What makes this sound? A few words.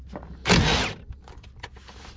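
impact wrench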